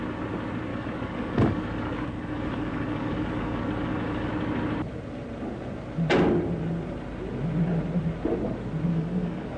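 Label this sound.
car engine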